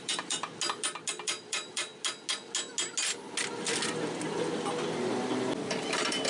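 Hammer blows on a steel tractor bracket, a fast steady run of about four ringing strikes a second that stops after about three seconds. A brief metallic clatter comes near the end.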